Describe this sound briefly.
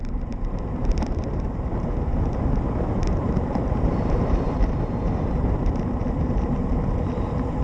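Steady wind rush and road noise while riding a road bike: wind on the handlebar-mounted action camera's microphone and tyres running on tarmac, with a low, even hum.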